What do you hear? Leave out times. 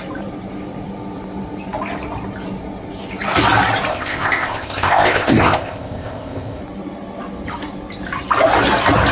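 Water splashing and sloshing in a bathtub as a puma wades and paws at a live fish.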